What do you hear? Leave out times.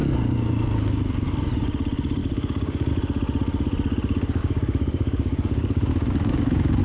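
Dirt bike engine running under the rider, revving up and down as it works along a rough dirt trail.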